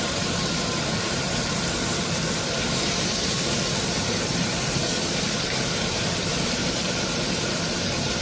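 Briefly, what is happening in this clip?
Food sizzling in a hot pan over a steady mechanical hum.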